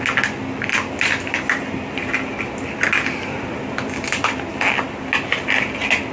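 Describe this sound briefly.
Small plastic toy surprise egg being handled and pried open: light, irregular clicks and ticks of plastic against plastic, over a faint steady hum.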